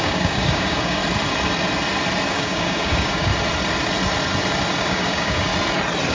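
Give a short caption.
A steady mechanical drone, like an engine or machine running: several pitched tones over a low rumble.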